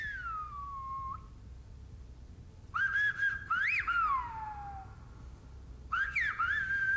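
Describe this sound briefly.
Silbo Gomero, the whistled language of La Gomera.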